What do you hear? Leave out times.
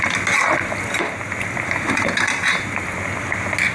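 A ladle clinking and scraping irregularly against a metal cooking pot while a simmering quail masala gravy is stirred, over a steady hiss from the bubbling pot.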